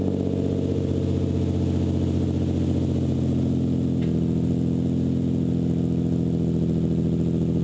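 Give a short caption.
Infiniti G35's 3.5-litre V6 catching just after being cranked, flaring briefly.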